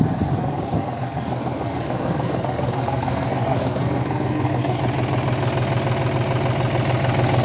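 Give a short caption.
A John Deere 5042 tractor's three-cylinder diesel engine running steadily.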